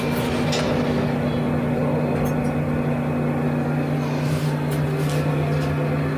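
Schindler elevator machinery humming steadily on two low tones as the car is set to leave, with a click about half a second in and a few faint clicks as the doors close.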